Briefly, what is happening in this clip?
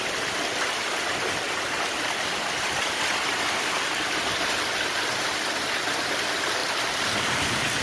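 Hail and heavy rain pelting a paved street, a dense steady hiss of impacts mixed with the rush of runoff water.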